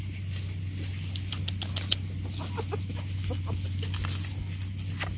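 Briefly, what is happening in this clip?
A dog eating rice from a bowl while puppies suckle beneath her.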